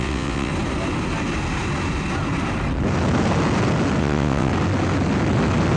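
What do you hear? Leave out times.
Jump plane's engine and propeller noise mixed with a loud rush of wind through the open door, steady throughout.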